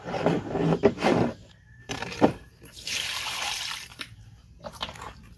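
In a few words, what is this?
water pouring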